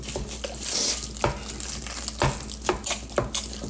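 Meat chopper jabbing into raw 73% lean ground beef in a plastic-lined slow cooker, breaking it up: a series of irregular short strikes, the loudest about a second in.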